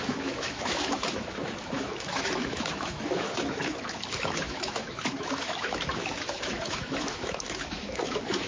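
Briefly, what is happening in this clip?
Small lake waves lapping against shoreline boulders: a steady wash of water with irregular little splashes and trickles among the rocks.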